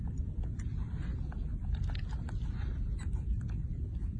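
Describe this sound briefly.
A baby monkey chewing grapes.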